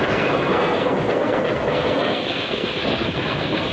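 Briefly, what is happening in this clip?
Continuous battle noise on a war-newsreel soundtrack: a dense, steady rattle of gunfire over a rumbling din.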